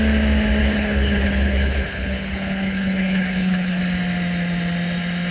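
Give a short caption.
Radical SR3-RSX racing car's engine running hard under load, heard from the open cockpit. The pitch sags and climbs.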